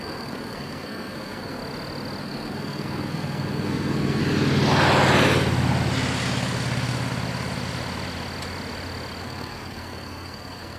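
A vehicle passes close by: a low engine note and rushing noise swell to a peak about halfway through, then fade away. Under it a thin, steady high-pitched whine runs throughout.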